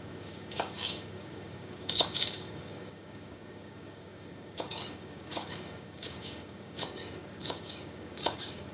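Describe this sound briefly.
Chef's knife chopping shredded lettuce on an end-grain wooden cutting board.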